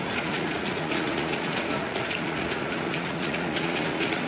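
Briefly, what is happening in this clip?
Model coal train running on the layout's track: a steady running noise with irregular clicks of the wheels over the rail joints.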